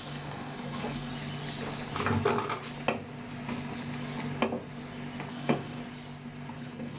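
Wooden spatula stirring and scraping a simmering chicken and chickpea curry in a non-stick frying pan while the curry sizzles, with several sharp knocks of the spatula against the pan.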